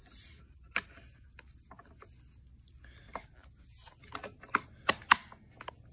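Light metal clicks and clacks from the parts of a field-stripped Krebs Custom 9x39 AK pistol being handled at the open receiver, with three sharper clacks close together about four and a half seconds in.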